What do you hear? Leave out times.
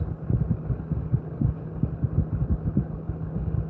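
Soft, irregular low thuds and rubbing as hands massage a dog's head and neck while it lies on a raised mesh pet cot. A steady low hum runs underneath.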